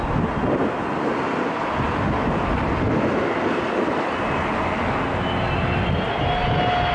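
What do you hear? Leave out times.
Jet airliner approaching to land, its engine noise growing.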